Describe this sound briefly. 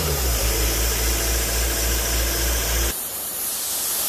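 Diesel engine of a 2015 Doosan 185 CFM portable air compressor running steadily.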